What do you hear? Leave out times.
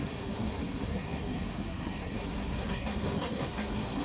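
Coal train's freight cars rolling past over a grade crossing: a steady rumble of steel wheels on rail, with the clickety-clack of wheels over rail joints.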